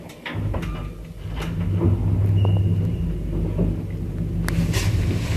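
A 1990 ZREMB passenger lift heard from inside its car: a sudden clunk as it starts, then the hoist machinery running with a steady low hum and rumble while the car travels, with scattered clicks and rattles.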